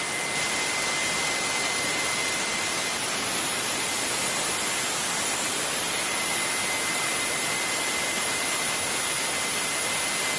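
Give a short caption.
Garrett GTCP85 gas-turbine APU running: a loud, even roar with a steady high-pitched whine.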